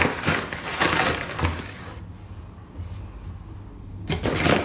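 A plastic bag of sugar crinkling in the hand while a spoon scoops sugar out of it. There are two stretches of rustling, one at the start and one near the end, with a quieter pause between.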